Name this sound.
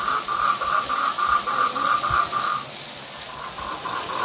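frog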